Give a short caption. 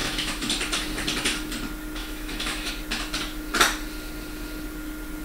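Computer keyboard keys clicking sporadically and faintly as shortcuts are pressed.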